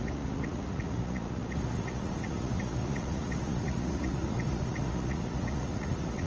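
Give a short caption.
Steady low hum of a car idling while stopped in traffic, heard from inside the cabin.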